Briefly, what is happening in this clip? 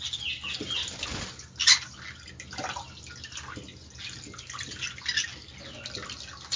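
Kitchen tap water running over a parrot in the hands and splashing into a stainless-steel sink, with many irregular sharp splashes and drips.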